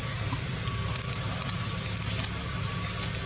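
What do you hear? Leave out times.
A steady low motor rumble, like an engine running, with a few faint clicks above it.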